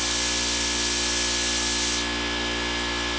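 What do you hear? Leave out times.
Plasma cutting machinery running steadily, a loud machine hum with many steady tones under a high hiss.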